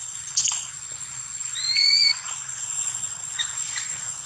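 A baby macaque gives one short, high-pitched squeak that rises slightly, about two seconds in. A faint steady high whine runs underneath.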